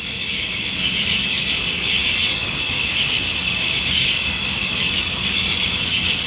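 Outdoor ambience of insects chirping in a steady, dense chorus over a low background rumble, fading in over the first second.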